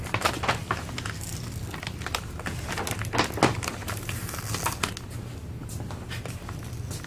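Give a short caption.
Stencil backing sheet being peeled up and crumpled by hand: irregular crinkles and crackles, over a faint steady low hum.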